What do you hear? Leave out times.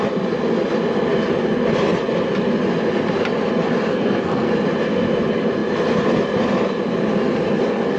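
Gas jet burner running steadily under a large aluminium stockpot of water being brought to the boil.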